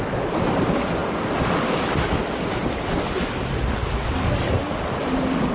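Fast-flowing river water rushing, a steady noise, with wind buffeting the action-camera microphone.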